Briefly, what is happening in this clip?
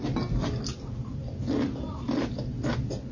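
Close-up eating sounds: chewing spicy instant noodles, with many small wet mouth clicks and a few short ringing clinks of a utensil against the dishes.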